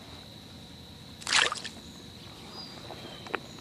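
A crucian carp dropped into a bucket of water: one short splash about one and a half seconds in.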